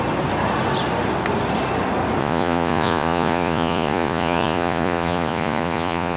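Hoofbeats of a horse cantering on a sand show-jumping arena over steady outdoor background noise, with faint high chirps throughout and a single sharp click about a second in.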